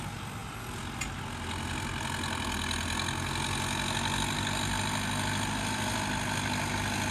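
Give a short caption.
Heavy diesel engine of earthmoving machinery running steadily, its low drone rising and falling with load as it works.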